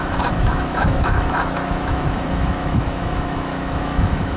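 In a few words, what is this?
nut and bolt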